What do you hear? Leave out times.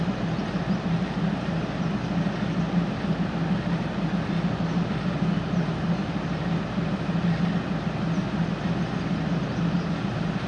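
Diesel railcar's engine idling steadily after starting, a constant low drone.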